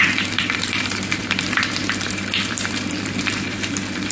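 Crackle bath colour salt rocks crackling in a container of water: many small, sharp pops at an irregular rate.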